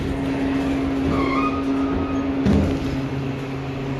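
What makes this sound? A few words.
elevator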